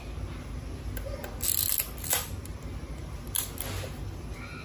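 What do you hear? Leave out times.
Mechanical clicks of a Yashica YK rangefinder camera being worked by hand.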